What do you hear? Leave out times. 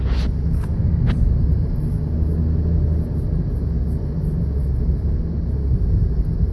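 Steady low rumble of a car driving, road and engine noise heard inside the cabin.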